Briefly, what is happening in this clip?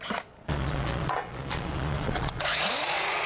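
Bosch cordless angle grinder working steel.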